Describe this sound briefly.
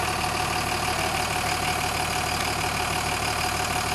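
Vehicle engine idling: a steady low hum with a faint steady tone above it.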